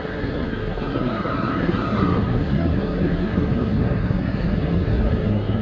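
Wind buffeting the microphone as a steady low rumble, with faint voices of people around.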